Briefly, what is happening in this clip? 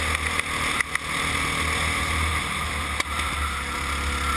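Go-kart engine heard on board through a lap at speed, its pitch dropping as the kart slows for corners and climbing again as it accelerates out, several times over, above a steady low rumble.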